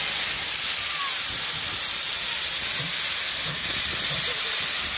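Steam locomotive drifting slowly in with a steady, loud hiss of steam blowing from its open cylinder drain cocks.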